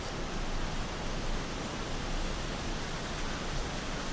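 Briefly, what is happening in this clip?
Steady, even rushing noise with a low rumble underneath and no distinct events.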